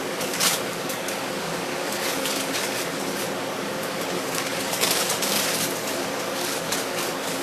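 Crumpled aluminium foil crinkling in short, irregular rustles as it is pressed and twisted against wet spray paint, the longest bout about four and a half seconds in, over a steady background hum.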